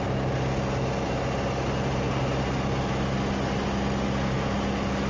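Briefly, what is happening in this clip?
Aircraft engine drone heard inside the aircraft on final approach to landing.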